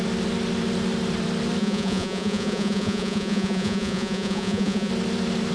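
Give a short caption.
Hubsan Zino Pro quadcopter's four motors and propellers humming steadily in flight, heard close up from a GoPro mounted on top of the drone.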